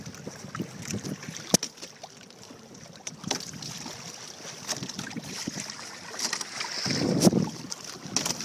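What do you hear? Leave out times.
Wind buffeting the microphone over water splashing and hissing along the hulls of a Hobie Adventure Island sailing kayak under way on choppy sea.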